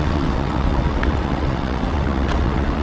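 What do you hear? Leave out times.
Street traffic going by as a steady low rumble.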